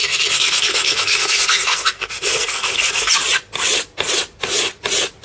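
Razor blade scraping across the end grain of an oak chopping board, taking off fine shavings. The strokes are quick and run together at first, then from about three seconds in come as separate back-and-forth strokes, about two or three a second.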